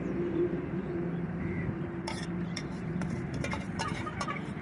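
Metal spoon scraping and clinking against a steel tumbler while spiced wood apple mash is spooned into the fruit's shell, with a string of sharp clinks starting about two seconds in. A low steady hum runs underneath.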